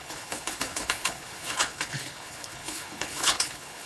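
A knife cutting through rope against a workbench: a run of short, irregular clicks and scrapes.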